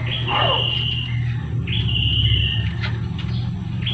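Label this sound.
bird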